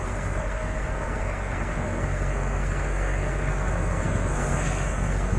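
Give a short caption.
Steady city traffic at a junction: vehicle engines idling and running, a low steady rumble.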